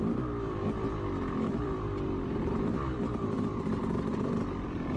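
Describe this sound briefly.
Yamaha YZ250 two-stroke dirt bike engine being ridden hard, revving up and dropping back over and over as the throttle is worked through the gears, with occasional short knocks and clatter.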